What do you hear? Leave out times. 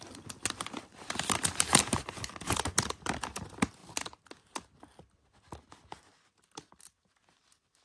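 Plastic potato chip bag crinkling and rustling as it is handled and turned over, in several long spells broken by short pauses.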